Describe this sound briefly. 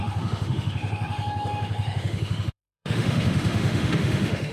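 An engine running steadily with a fast, even throb.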